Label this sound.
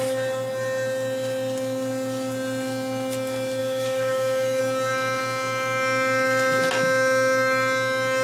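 electric toothbrush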